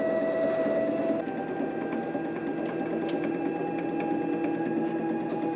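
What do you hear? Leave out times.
CNC router's axis motors whining as the gantry drives a Sharpie held in the collet across cardboard, tracing a template outline.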